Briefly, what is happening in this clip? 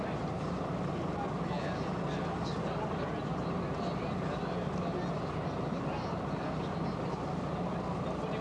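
Ferry's engine droning steadily under indistinct chatter of people on deck.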